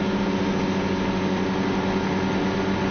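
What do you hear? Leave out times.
Snowmobile engine running steadily while riding.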